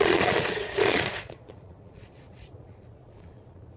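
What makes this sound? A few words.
power tool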